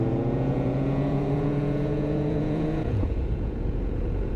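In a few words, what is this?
motorcycle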